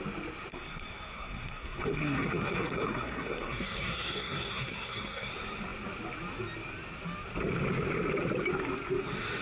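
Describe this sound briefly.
Scuba diver breathing through a regulator.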